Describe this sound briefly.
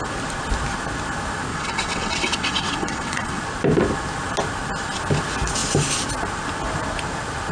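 Liquid glue bottle and cardstock being handled: a faint scratching as the glue tip is worked over the paper, with about six sharp taps and knocks.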